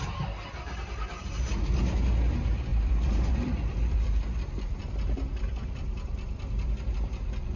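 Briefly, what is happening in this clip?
A few clicks.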